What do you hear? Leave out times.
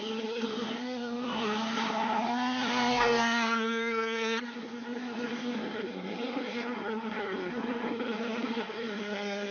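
Several 49cc two-stroke dirt bike engines racing past at high revs, their pitch climbing and dropping as the riders accelerate and shift.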